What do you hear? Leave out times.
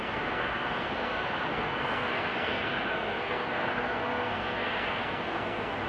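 Antonov An-124-100's four D-18T turbofan engines running at low taxi power: a steady, loud engine noise with a constant high whine.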